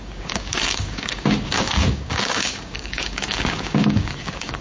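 Clear plastic packets of bead-embroidery kits crinkling and rustling as they are handled and swapped, in short irregular crackles that start about half a second in.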